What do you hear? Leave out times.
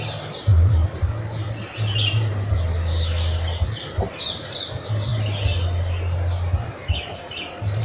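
Tree-canopy ambience.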